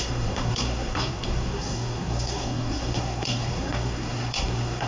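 Computer mouse clicking irregularly, about eight sharp clicks, over a steady low hum.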